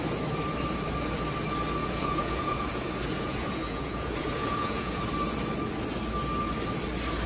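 Aluminium coil processing line running: loud, steady machinery noise with a thin, high whine through it and a low rumble that grows stronger near the end.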